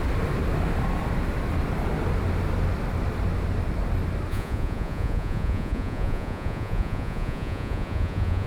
Night walk in the alley, Went to the main road from the alley, Traffic Sound
Binaural recordings
Zoom H4n+ Soundman OKM II
17 February, 19:23